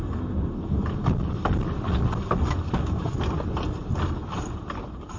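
Car interior rattling and knocking irregularly over a heavy low rumble as the earthquake shakes the moving car, easing off near the end.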